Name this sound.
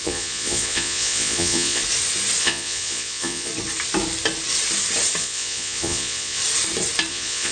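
frying pan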